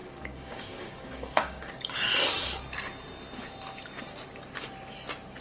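Spicy cold noodles (bibim-myeon) being slurped, a loud hissing draw lasting under a second near the middle, with a sharp clink just before it as a brass drinking bowl is set down on the table; small eating clicks around them.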